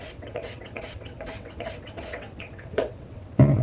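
Witch hazel and rose petal facial toner spritzed from a pump mist bottle: about six short hissing sprays, roughly two a second, followed by a single click near the end.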